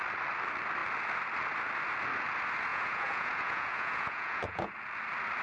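Steady radio static hiss on an open, narrow-band space-to-ground voice channel, with two short crackles nearly four and a half seconds in.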